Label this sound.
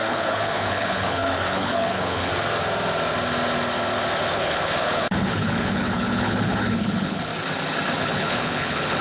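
outboard motor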